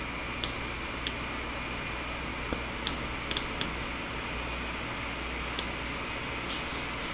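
Several faint, scattered mouse clicks over quiet room hum.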